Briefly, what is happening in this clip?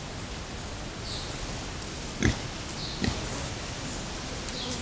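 A young wild boar (Sus scrofa) moving through the churned earth.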